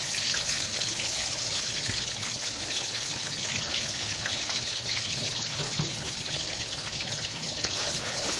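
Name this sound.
frying food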